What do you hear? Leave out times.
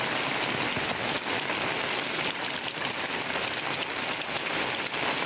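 Steady rain falling and pattering on surfaces, an even hiss without pauses.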